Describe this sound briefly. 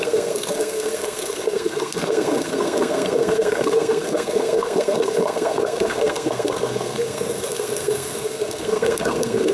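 Underwater, a scuba diver breathing through a regulator.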